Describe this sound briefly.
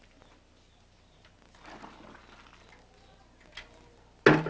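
Intermittent knocks and thumps of kitchen work at a large steaming pot of soy milk, with liquid being poured and sloshed.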